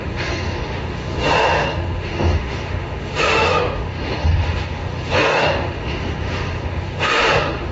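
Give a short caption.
A man breathing hard from exertion during an ab exercise.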